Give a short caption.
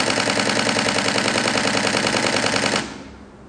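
Nikon D500 DSLR firing a continuous high-speed burst.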